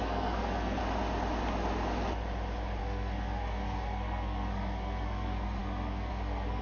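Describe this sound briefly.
Engine of a core-drilling rig running steadily, a low, even drone.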